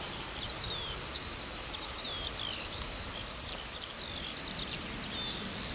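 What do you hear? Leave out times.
Many small birds chirping and singing together in a dense, continuous chorus over a low rumbling noise.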